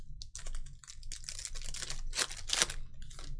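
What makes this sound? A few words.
foil wrapper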